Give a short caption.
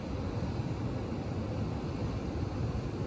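EH200 electric locomotive moving slowly at low speed.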